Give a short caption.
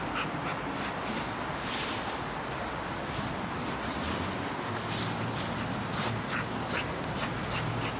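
Dogs moving about in woodland: irregular rustling and footfalls over a steady outdoor background hiss.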